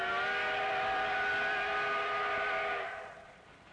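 Steam locomotive whistle: one long, steady blast that fades out about three seconds in.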